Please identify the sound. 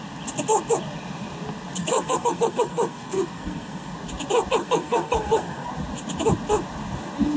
Barking Squirrel in the City
A very chatty squirrel in my backyard (apartment building backyard, surrounded by other buildings, cement ground, nearby street) in Los Angeles is trying to warn me and my cat to stay away from him.
He chirps, barks, shakes his tail at us and about half way through the recording does some angry threatening barks (after I dropped something... I cut that out).